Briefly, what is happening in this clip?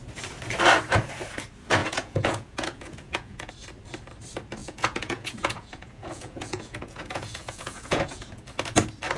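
Packaging being handled during an unboxing: a cardboard box and a clear plastic display case are moved and opened, giving irregular clicks, taps and short rustles.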